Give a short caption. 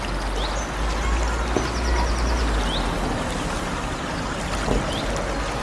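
Small brook babbling steadily, with birds chirping over it.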